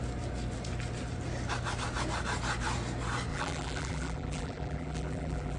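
A blunt kitchen knife sawing back and forth through a rolled omelette onto a wooden cutting board: soft rasping strokes, about four a second, in a run through the middle. The knife needs sharpening, so it saws rather than slices cleanly.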